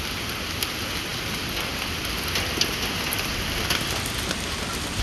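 Steady, even background hiss with a few faint short ticks scattered through it.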